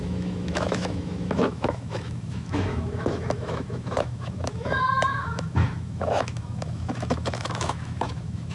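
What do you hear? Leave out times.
Cardboard and plastic toy packaging being handled and cut with scissors: crinkling and rustling, broken by scattered sharp clicks.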